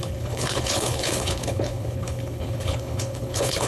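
Snack packaging crinkling as a hand rummages in an opened box of bite-size graham crackers, in a cluster of crackles from about half a second to one and a half seconds in and another brief one near the end.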